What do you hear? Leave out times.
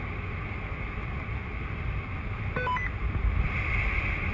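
Steady rush of airflow over the camera microphone of a paraglider in flight.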